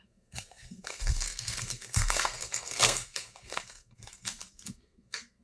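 A foil trading-card pack being torn open and its wrapper crinkled: a dense run of crackling for about three seconds, then a few lighter crinkles as the cards come out.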